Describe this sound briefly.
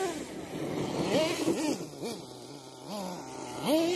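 Nitro engine of a Kyosho Mad Force RC monster truck revving up and easing off as the truck is driven, its pitch rising and falling with the throttle.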